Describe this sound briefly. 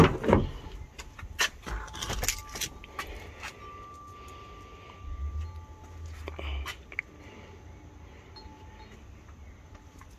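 Handling sounds of a ute's driver door being opened.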